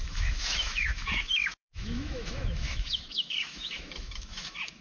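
Small birds chirping repeatedly in short high chirps, with a brief complete dropout just before two seconds in.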